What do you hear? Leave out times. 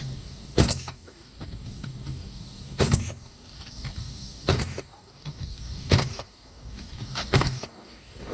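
Ridgid cordless nailer driving nails into a new 2x4 sistered to a roof rafter.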